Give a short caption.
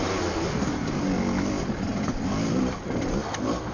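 GasGas enduro motorcycle engine revving up and down in repeated short throttle blips, heard up close from on the bike as it is ridden over log obstacles.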